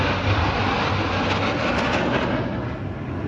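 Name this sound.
jet aircraft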